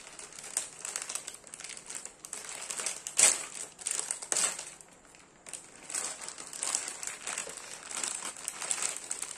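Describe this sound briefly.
Plastic candy bag crinkling and rustling as hands handle it and tear it open, with many sharp crackles.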